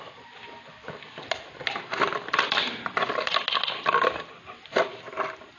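A Belgian Malinois chewing an empty plastic bottle, the thin plastic crackling and crunching in its jaws in a quick, irregular run of sharp crackles that starts about a second in and stops shortly before the end.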